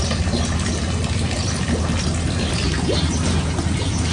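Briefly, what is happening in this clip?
Water trickling and splashing steadily into a koi pond from inlet pipes, over a steady low hum.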